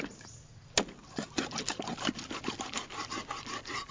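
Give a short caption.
Steel cleaver chopping a large fish into steaks on a wooden chopping board.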